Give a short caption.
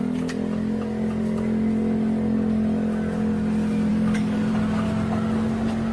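An engine running steadily.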